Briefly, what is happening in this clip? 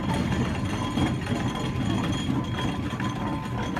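Fowler steam traction engine running in steam, with a steady mechanical rumble and metallic clinking from its motion.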